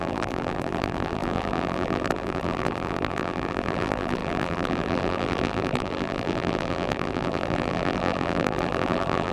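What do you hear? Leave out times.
Geared steam locomotive's chime whistle blowing two long blasts.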